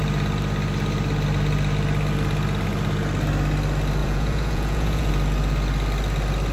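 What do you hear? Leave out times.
Engine of a trailer-mounted screed pump running steadily as it works.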